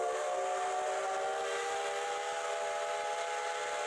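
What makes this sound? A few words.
steam whistle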